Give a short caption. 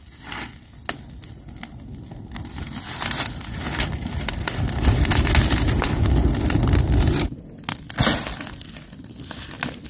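Dry grass and dead stalks rustling, crunching and crackling as they are raked, dragged and pushed into a pile, broken by a few abrupt cuts.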